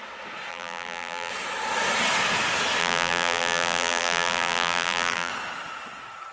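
ICE 3 high-speed train passing at speed: a rushing noise that swells over about two seconds, holds at full loudness for about three seconds while the carriages go by, then falls away and cuts off suddenly near the end.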